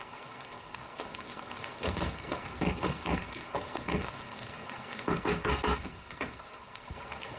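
Wooden spoon knocking and scraping against a metal pot while spaghetti with vegetables is tossed. The knocks come irregularly, and a quick run of sharper knocks about five seconds in is the loudest.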